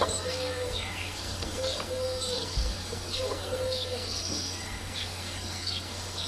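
Background birdsong: many short, high chirps and whistles, with a series of short, low cooing notes below them, over a steady low hum.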